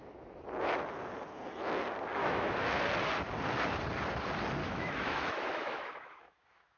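Wind buffeting the microphone in uneven gusts, fading almost to nothing about six seconds in.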